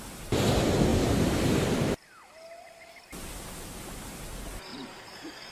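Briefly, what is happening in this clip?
Spliced nature ambience: blocks of steady rushing noise that start and stop abruptly.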